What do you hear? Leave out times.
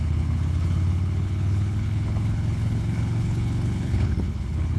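Motorcycle engine running under way, heard from on the bike with steady wind rush.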